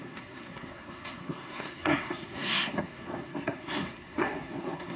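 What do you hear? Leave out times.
Wooden rolling pin rolling and knocking on a wooden board as dough is rolled out thin, with soft rustles of dough and cloth. A few sharp knocks stand out.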